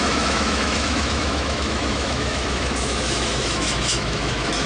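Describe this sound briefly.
Three EMD GP38-2 diesel locomotives with non-turbocharged 16-cylinder 645 engines rolling slowly past close by, the engines running with a deep, rhythmic beat that fades as the units move away, over the clatter of wheels on rail.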